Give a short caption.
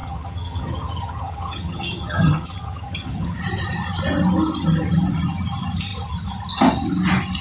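Hot oil sizzling steadily around breaded vegetable chops frying in a pan, as more chops are laid into the oil, with a few sharp clicks and pops now and then.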